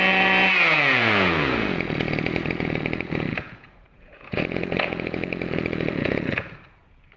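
Small two-stroke brush cutter engine (a 25cc Tanaka) running steadily, then switched off about half a second in, its pitch falling as it winds down. It is followed by two stretches of rapid rattling, each lasting a couple of seconds.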